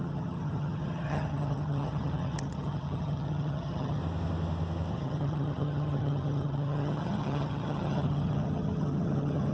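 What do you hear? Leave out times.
Chevy/GMC dually pickup's engine and new exhaust heard from inside the cab while driving, running steadily with a few small changes in pitch.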